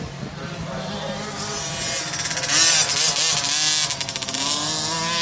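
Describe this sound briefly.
Small youth dirt bike engines revving around a motocross track, several at once, their pitch rising and falling as the riders accelerate and back off.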